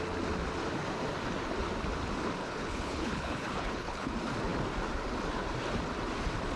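Sailing yacht moving fast under sail: water rushing and splashing along the hull and bow, mixed with wind on the microphone, in a steady wash of noise.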